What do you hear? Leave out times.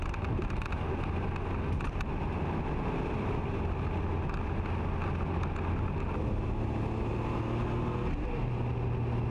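Kei car engine and its newly fitted aftermarket rear muffler heard from inside the cabin while driving.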